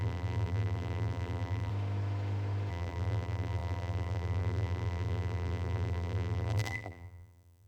Sound effects > Objects / House appliances
Sennheiser MKE600 P48, no filter. Weather : Processing : Trimmed in Audacity. Notes : Microwave was empty.
beep, buzz, buzzing, close, closing, dial, door, FR-AV2, Hypercardioid, micro-wave, microwave, MKE-600, MKE600, open, opening, rotary-dial, Sennheiser, Shotgun-mic, Shotgun-microphone, Single-mic-mono, Tascam, turned-on